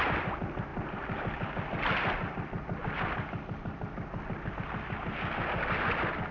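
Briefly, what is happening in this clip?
Sea water washing against a sportfishing boat's hull.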